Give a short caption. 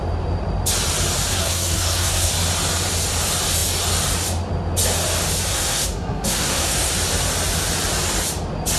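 Compressed-air paint spray gun hissing in repeated bursts as the trigger is pulled and released on each pass.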